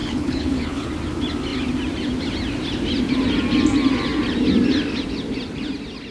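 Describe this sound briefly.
Many wild birds calling at once in a dawn chorus of quick, short chirps, over a steady low rumble.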